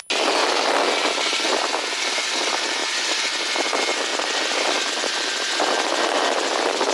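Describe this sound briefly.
Helicopter cabin noise picked up over the pilots' intercom through a keyed headset mic: a steady rushing noise with a thin high whine.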